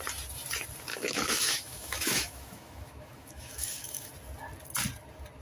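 Chicken pieces being pressed and turned in dry bread crumbs in a stainless steel bowl: gritty rustling and crunching of the crumbs, with two sharp knocks about two and four and a half seconds in.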